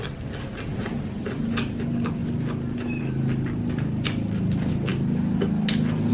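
Close-up chewing of fresh rice-paper spring rolls: wet mouth clicks and smacks at an irregular few per second. Under them, a low pulsing hum grows louder from about a second in.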